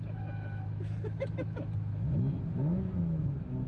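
1987 Ferrari Testarossa's flat-12 engine heard from inside the cabin, running steadily at a crawl, then revved twice a little past halfway, the pitch rising and falling each time.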